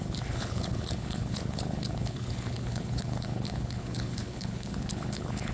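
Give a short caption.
Tortoiseshell-tabby cat purring steadily, with many quick wet clicks of its tongue as it licks.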